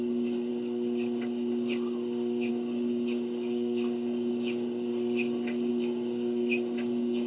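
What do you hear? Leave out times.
Treadmill running with a steady motor hum.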